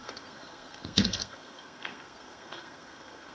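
Computer keyboard typing, faint: a few scattered keystrokes, with a louder cluster of key clicks a little over half a second in.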